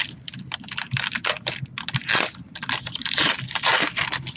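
Trading card pack wrapper being torn open and crinkled by hand: a run of sharp crackles and tearing sounds, loudest about two and a half seconds in and again just before four seconds.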